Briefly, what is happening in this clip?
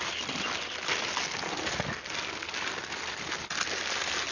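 Plastic instant-noodle packets being torn open and crinkled by several people at once: a dense, continuous crackle of wrappers.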